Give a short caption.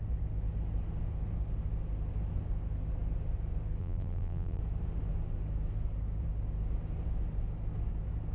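Volvo FH 460 truck heard from inside the cab while cruising: its 13-litre straight-six diesel drones steadily under road and tyre noise.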